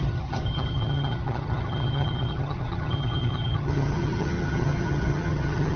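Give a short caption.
Cold start of a Kenworth truck's diesel engine: a dashboard warning chime beeps at a steady pace.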